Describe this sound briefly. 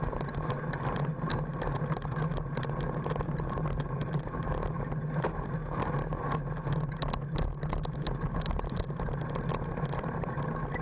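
Riding noise from a fat bike rolling over packed snow, heard through a camera mounted right beside the wide tyre: a loud, steady low drone with frequent clicks and rattles.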